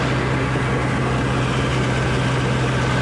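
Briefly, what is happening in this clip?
Diesel engine of a Komatsu D51PX-22 crawler dozer running steadily, heard from inside the operator's cab as the machine travels.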